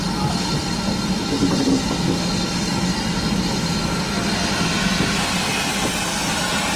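BR Standard Class 4 steam locomotive hissing steadily. The hiss grows louder in the second half as steam blows from the cylinder drain cocks.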